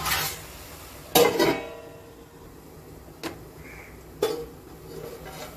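A stainless-steel plate used as a lid clanks onto a frying pan with a short metallic ring about a second in. A small click follows, then a softer ringing clank about three seconds later as the lid is moved again.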